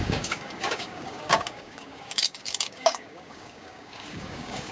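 A metal spoon clinking against a stainless steel mixing bowl while a seafood salad is tossed, with a handful of sharp, ringing clinks between about one and three seconds in.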